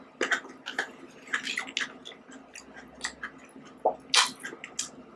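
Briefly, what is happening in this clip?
Close-up wet eating sounds of fruit jelly with red grapes: chewing and squishing, mixed with sharp clicks and scrapes of a plastic spoon in a plastic cup.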